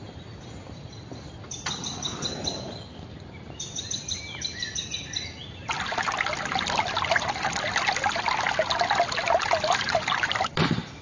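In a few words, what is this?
pouring water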